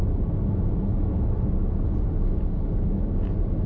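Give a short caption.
Steady low road and tyre rumble of a Nissan X-Trail Hybrid cruising at expressway speed, heard from inside the cabin.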